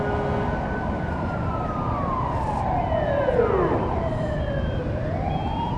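Several emergency-vehicle sirens wailing at once, each slowly rising and falling in pitch, over a steady hum of city noise.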